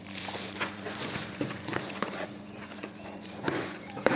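Knife slitting the packing tape and cardboard of a parcel box, with scraping, rustling and small knocks, and a louder rasp of cardboard near the end. A steady low electrical hum runs underneath.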